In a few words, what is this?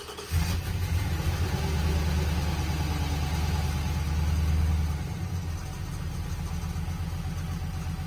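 truck engine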